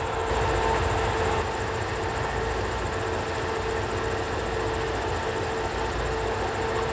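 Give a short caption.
Crickets chirring in a continuous high band over the steady hum of combine harvesters working the field.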